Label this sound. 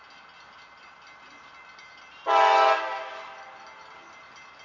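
train horn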